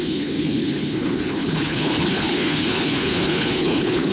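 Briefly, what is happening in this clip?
Storm noise.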